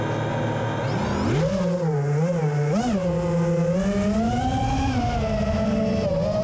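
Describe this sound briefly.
Quadcopter drone's electric motors and propellers: a steady hum while it sits on the ground.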